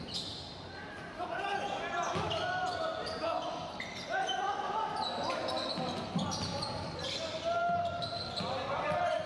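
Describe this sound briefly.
A basketball bouncing on a hardwood court during live play in a large, echoing sports hall, with voices heard throughout.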